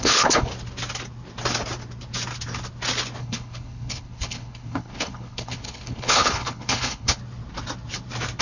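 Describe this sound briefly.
Scattered light clicks and taps of hands handling HO-scale model track and pressing in small track pins, with the crinkle of the plastic pin packet, over a faint steady low hum.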